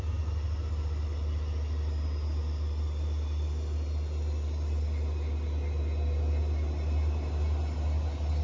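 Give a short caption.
Passenger train running, a steady deep rumble.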